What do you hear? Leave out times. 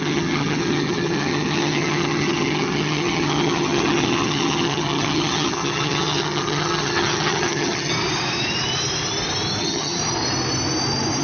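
Unlimited hydroplane's Lycoming T55 gas-turbine engine spooling up.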